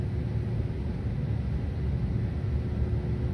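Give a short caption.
Antique Westinghouse Mini Sidewinder ceiling fan's motor speeding up on a solid-state speed control, over a steady low rumble from a big heater.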